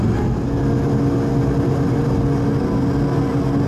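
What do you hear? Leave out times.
Airbus A220-100 cabin noise while taxiing: a steady low rumble from the Pratt & Whitney PW1500G geared turbofans at taxi power and the rolling airframe.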